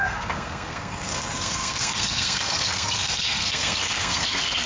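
Cooking oil poured in a thin stream from a clay jug into a large heated aluminium pot: a steady pouring hiss that builds from about half a second in. A brief steady tone sounds at the very start.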